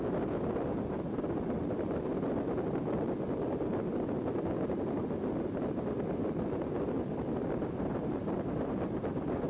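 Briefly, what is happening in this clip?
Wind blasting across the microphone on a boat running at speed, mixed with the steady, unbroken drone of motorboats and rushing water.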